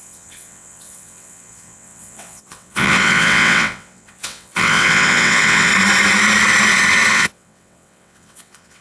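Mayer electric food chopper blending tomatoes in two pulses: a short burst of about a second, then, after a brief pause, a steady run of nearly three seconds that cuts off suddenly.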